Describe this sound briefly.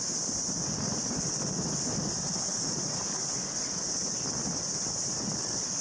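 A steady, high-pitched insect chorus, unbroken throughout, over a faint low rumble.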